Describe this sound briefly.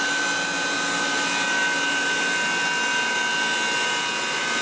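Hoover SteamVac upright carpet cleaner switched on.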